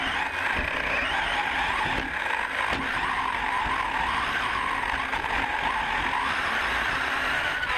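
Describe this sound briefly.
Castle 3800KV brushless motor and geartrain of a Hyper 10SC 4x4 RC short-course truck whining, heard on board, with a pitch that keeps rising and falling with throttle. Tyres and chassis rumble over dirt.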